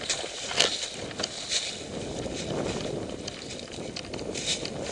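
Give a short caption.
Mountain bike rolling down a dry, leaf-covered dirt trail.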